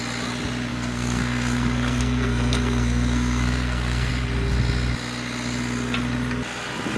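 Mini excavator's diesel engine running steadily as it digs. The low part of the sound changes about two-thirds of the way through.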